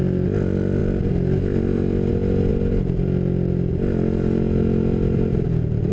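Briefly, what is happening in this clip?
Yamaha Jupiter MX single-cylinder four-stroke engine, bored up to 177 cc with a 62 mm piston, running under way.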